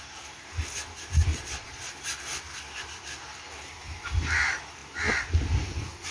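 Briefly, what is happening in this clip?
Crows cawing outdoors.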